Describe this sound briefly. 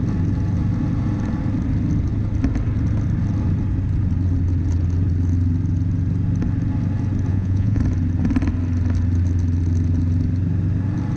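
Car engine running steadily at low speed on a rough gravel track, heard from inside the cabin, with a few knocks and rattles from the bumps.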